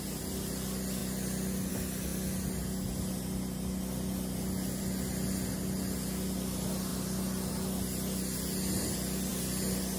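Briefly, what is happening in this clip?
Pressure washer spraying water: a steady hiss of the jet over the machine's hum.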